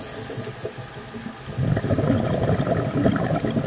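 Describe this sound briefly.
Scuba diver breathing through a regulator underwater.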